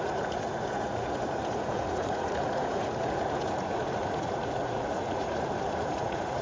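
Sugar syrup with lemon juice at a rolling boil in an uncovered stainless steel pot: a faint, steady bubbling with light crackle. The syrup is just starting to thicken.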